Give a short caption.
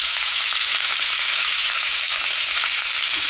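Breaded potato balls shallow-frying in hot oil in a pan.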